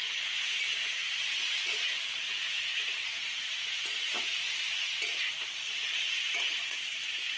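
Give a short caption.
Mixed vegetables frying in oil in a metal karahi, sizzling steadily, while a metal spatula stirs them with irregular knocks and scrapes against the pan.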